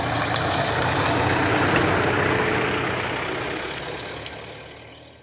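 Daihatsu Taft GT 4x4 running as it drives past on a rough dirt road, engine and tyre noise together. It is loudest about two seconds in, then fades away to near silence by the end.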